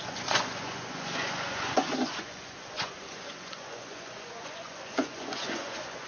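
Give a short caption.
A knife cutting through the thick flesh of a giant ocean sunfish, with scattered short wet slaps, scrapes and knocks as the flesh is sliced and pulled apart, over a steady background hum.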